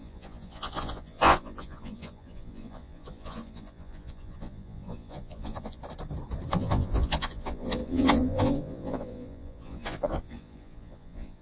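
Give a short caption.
Metal motorcycle front-fork parts and fittings clinking and tapping as they are handled during assembly.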